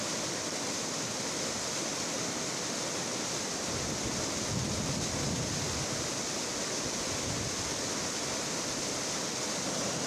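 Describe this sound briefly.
Muddy floodwater rushing and churning around a palm trunk, a steady rush of fast-flowing water with slight swells.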